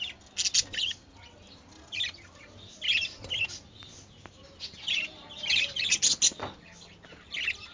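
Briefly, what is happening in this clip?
Budgerigars chirping in short, irregular bursts of high chirps, one after another.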